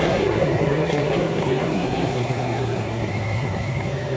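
Honda Gold Wing motorcycle's flat-six engine running steadily as the bike rolls along. Its pitch falls gently as it slows, over a haze of road and wind noise.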